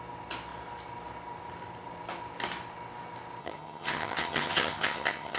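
Clear plastic vacuum-bag film crinkling as it is handled and pressed down over a wing mould, in scattered light crackles that grow busier in the last two seconds, over a faint steady hum.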